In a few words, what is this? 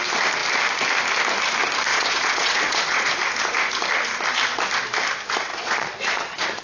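applause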